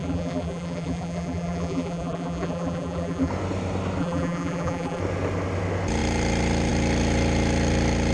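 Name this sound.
truck engine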